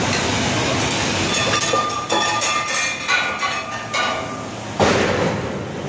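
Metal striking metal on a steel jacking rig: a run of ringing clinks between about one and a half and four seconds in, then one loud metal knock about four and a half seconds in, over a steady background din.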